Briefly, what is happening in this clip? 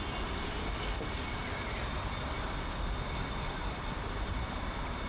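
Steady urban traffic noise with a heavy low rumble from passing vehicles, and voices of people nearby mixed in.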